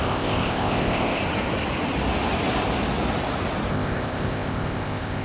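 Ocean surf breaking on a rocky shore: a steady rush of waves.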